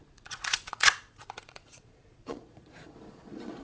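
Plastic slide of a spring-powered airsoft pistol being racked to cock it: a run of quick clicks and a sharp snap about a second in, then a single click and some handling.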